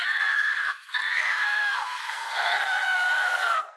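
A boy screaming, three long high-pitched screams in a row, the last one sliding down a little in pitch and cut off suddenly near the end.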